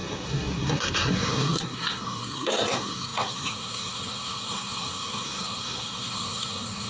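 Papdi (pricked discs of maida dough) deep-frying in hot oil in a kadhai on a low flame, a steady sizzle. About one to three and a half seconds in, a wire spider strainer clinks against the metal pan several times, loudest just before three seconds in.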